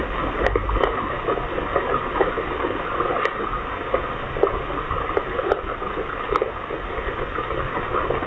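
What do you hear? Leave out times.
Steady hiss with many scattered clicks and crackles: night-time outdoor ambience picked up by a CCTV camera's microphone.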